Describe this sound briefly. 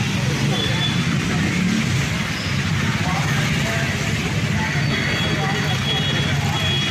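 Steady street traffic: a continuous low rumble of passing cars and motorbikes.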